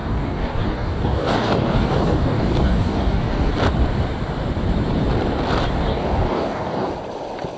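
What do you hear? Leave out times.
Wind buffeting the camera's microphone as it moves down a ski slope.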